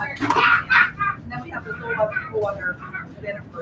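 Indistinct talk: people's voices near the microphone, with no clear words.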